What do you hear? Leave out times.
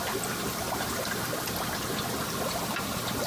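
Aquarium water trickling and dripping over a steady low hum, with scattered small clicks.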